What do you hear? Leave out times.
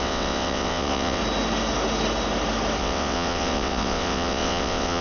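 Great Western Railway High Speed Train's coaches passing on the line, a steady rumble of wheels on the rails with a steady low hum underneath.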